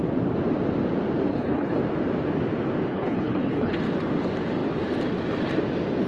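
Steady rushing noise of wind on the microphone and breaking surf, with a few faint ticks.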